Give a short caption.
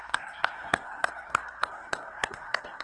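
Audience applauding.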